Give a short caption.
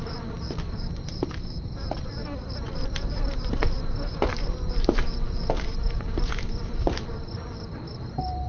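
Crickets chirping in a steady pulsing chorus.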